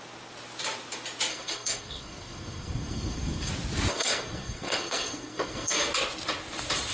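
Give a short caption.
Wire-mesh live cage trap being handled and set.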